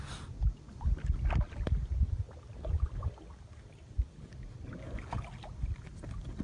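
Paddling an inflatable kayak on open water: water lapping and paddle sounds against the hull, with a few low knocks, the strongest about a half and one and a half seconds in.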